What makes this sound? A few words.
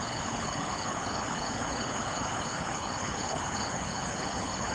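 insects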